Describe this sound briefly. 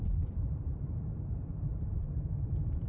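Steady low rumble of road and engine noise heard from inside a moving car's cabin, with a few faint clicks.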